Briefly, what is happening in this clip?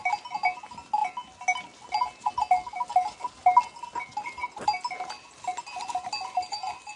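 Flock of sheep on the move, the small bells on their necks clinking and ringing continuously in an overlapping jangle.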